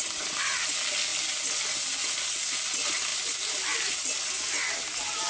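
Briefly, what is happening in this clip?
Cut potato and pointed gourd (potol) pieces frying in a metal bowl over a wood fire, giving a loud, steady sizzle, with a few faint clicks as more pieces are dropped in.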